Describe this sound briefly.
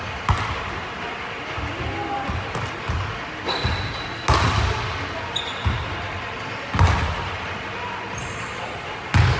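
Basketball bouncing on a hardwood gym floor.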